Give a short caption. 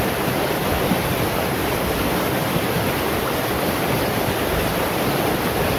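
Shallow rocky stream rushing over and around boulders in small rapids: a steady, even rush of water.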